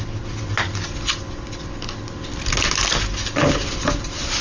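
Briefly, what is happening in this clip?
A deck of oracle cards being shuffled by hand.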